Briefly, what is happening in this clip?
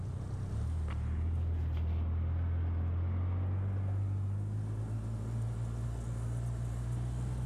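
A vehicle's engine runs steadily while driving along a grassy trail.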